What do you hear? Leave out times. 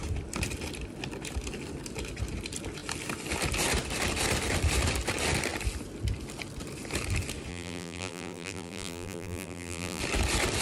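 Close-up crunching and chewing of a crispy breaded fried chicken drumstick, in several bursts of crackly bites with quieter chewing between.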